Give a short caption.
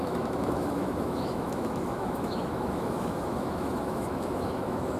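Steady low background rumble.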